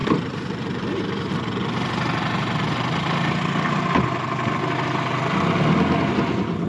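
Small boat's outboard motor running steadily at low speed, with a couple of brief knocks.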